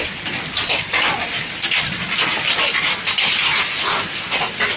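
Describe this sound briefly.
Large hailstones and rain falling hard on pavement and cars: a dense, irregular patter of sharp impacts.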